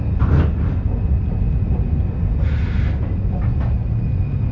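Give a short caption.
Vintage electric train running, heard from inside the driver's cab.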